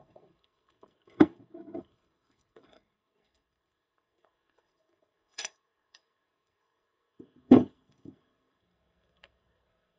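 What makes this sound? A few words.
metal parts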